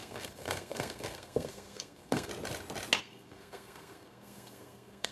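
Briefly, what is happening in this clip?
Wooden spatula beating thick macaron almond paste in a stainless steel bowl, loosening it with meringue.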